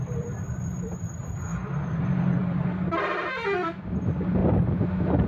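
Vehicle engine running with road noise, heard from inside a moving vehicle. A horn sounds for under a second about two and a half seconds in, its pitch falling.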